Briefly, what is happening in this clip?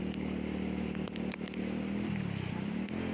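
A small vehicle engine running through floodwater, its pitch dipping and rising several times as the throttle is eased and opened. Under it is a steady hiss of heavy rain and splashing water, with many small clicks.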